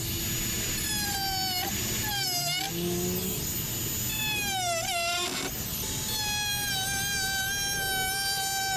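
Dremel rotary tool running with a high whine. Its pitch dips several times as the bit bites into and cuts the edge of a rubber floor mat, then it runs steadily for the last few seconds.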